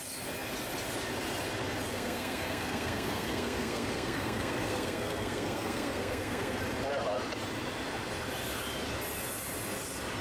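Intermodal freight train's container and trailer cars rolling past close by: a steady rumble and rattle of steel wheels on rail. A brief wavering whine sounds about seven seconds in.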